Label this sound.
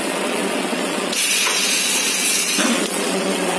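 pneumatic press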